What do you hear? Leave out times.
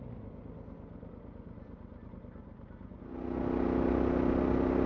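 Motorcycle engine running at a steady cruising speed, with wind rushing past the helmet microphone.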